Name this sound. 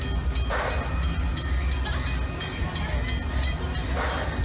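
steam locomotive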